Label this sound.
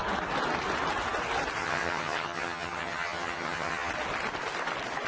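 audience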